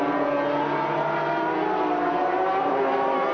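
Racing sidecar outfits' 500 cc two-stroke engines running at high revs together, several engine notes overlapping in a steady sound whose pitch sinks slowly.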